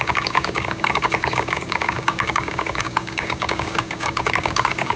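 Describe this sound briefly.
Typing on an Abko AR87 mechanical keyboard fitted with fully lubricated Aliaz silent tactile switches: a quiet, fast run of soft keystrokes.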